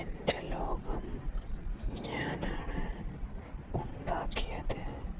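A person whispering in short, breathy phrases.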